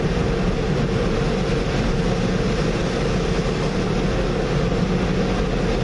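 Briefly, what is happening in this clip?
Automatic tunnel car wash heard from inside the car: water and foam spraying steadily against the windows, over a constant machine hum.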